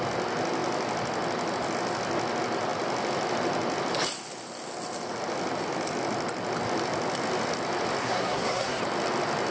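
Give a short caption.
Boat engine running steadily under a wash of wind and water noise.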